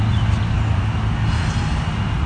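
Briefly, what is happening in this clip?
Steady low mechanical drone of an engine running.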